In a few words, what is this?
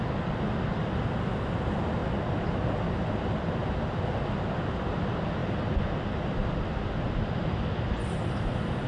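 ambient noise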